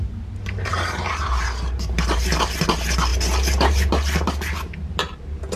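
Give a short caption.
Metal utensil stirring and scraping thick instant mashed potatoes against a stainless steel bowl, in bursts with short pauses.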